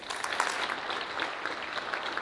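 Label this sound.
applause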